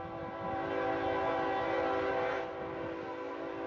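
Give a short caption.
Lead BNSF diesel locomotive's multi-note air horn sounding several long blasts as the train approaches, getting louder as it nears, with the rumble of the passing train underneath.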